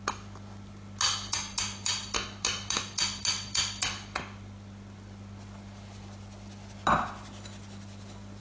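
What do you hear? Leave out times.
Fine-mesh metal sieve of cocoa powder tapped against a stainless steel mixing bowl to shake the cocoa through.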